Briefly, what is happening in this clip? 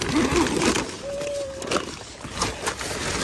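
Nylon tent fabric rustling as a door panel and its zipper edge are handled, with scattered small clicks.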